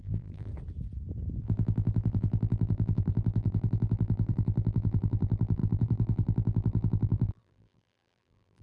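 A small motorised coffee appliance switched on: it runs with a loud, even rapid pulsing, about ten pulses a second, for some six seconds, then stops abruptly. Irregular knocks of handling come before it starts.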